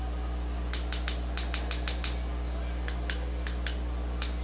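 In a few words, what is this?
button clicks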